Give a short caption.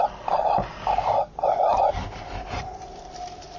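Chalk scraping and rubbing across a board in quick, irregular strokes.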